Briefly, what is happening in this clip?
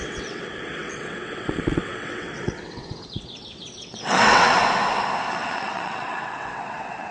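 A woman's slow, deep breathing.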